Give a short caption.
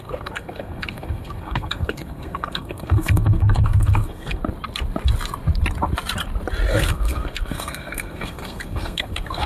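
Someone eating sour fruit.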